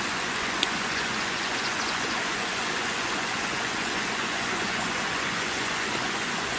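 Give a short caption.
Steady outdoor background hiss, even in level throughout, with a few faint, brief clicks.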